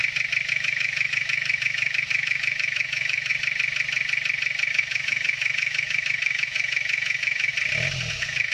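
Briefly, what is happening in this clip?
Toyota 3L 2.8-litre four-cylinder diesel engine running with a steady diesel clatter, after a new timing belt has been fitted and the injection pump's seal problem fixed.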